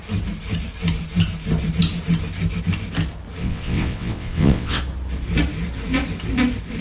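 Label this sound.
hand saw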